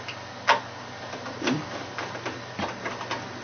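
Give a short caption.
Phillips screwdriver backing a small screw out of a treadmill handlebar cover: faint, irregular small clicks and ticks.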